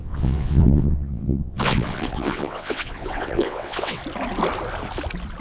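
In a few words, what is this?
kayak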